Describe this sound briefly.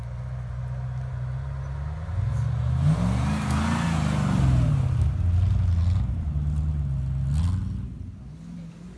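Off-road Land Rover engines revving under load on a trial course.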